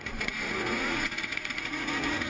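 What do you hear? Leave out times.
2012 Ford Mustang GT's 5.0 Coyote V8 held at high revs during a burnout, the rear tyres spinning and squealing on the pavement. It starts suddenly, and the engine pitch climbs and wavers while the tyre noise holds steady.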